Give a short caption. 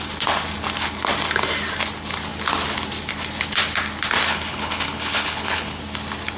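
Bubble wrap and thin plastic wrapping crinkling as they are peeled off by hand, with irregular sharp crackles.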